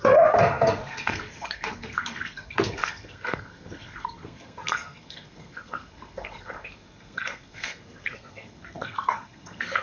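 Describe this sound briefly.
Hands washing cut pieces of wallago catfish in water in a steel plate: irregular splashing and dripping.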